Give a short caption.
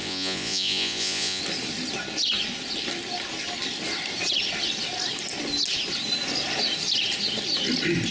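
Birds chirping outdoors: many short, high, falling chirps at an irregular pace, over a faint low murmur.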